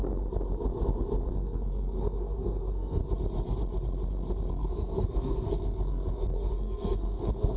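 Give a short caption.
Steady wind rush and low rumble over the microphone of a camera riding on a moving road bike, in a strong headwind.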